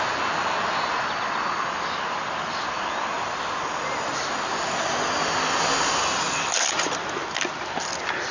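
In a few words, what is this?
RC airplane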